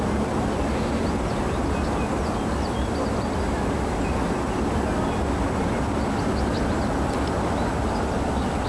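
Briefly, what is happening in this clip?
Outdoor ambience.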